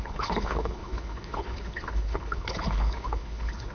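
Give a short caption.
Kayak paddling: the paddle blades dip and splash at uneven intervals, with drips and water lapping at the hull, over a low steady rumble.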